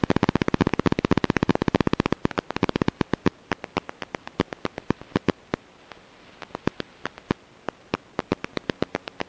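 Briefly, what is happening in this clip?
Irregular crackling static.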